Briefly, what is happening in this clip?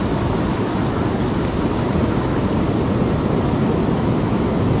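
Steady sound of sea surf washing in over a rocky shore.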